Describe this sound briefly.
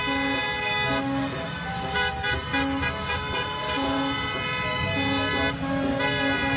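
Several school bus horns honking on and off and overlapping as a line of yellow school buses pulls away, over the buses' engines.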